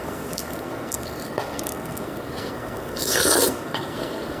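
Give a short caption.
A person slurping konjac noodles in black bean sauce.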